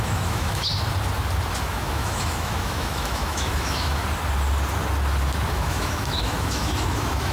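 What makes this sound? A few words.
birds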